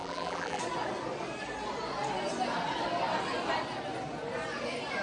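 A crowd chattering: many overlapping voices at once, a steady hubbub with no single voice standing out.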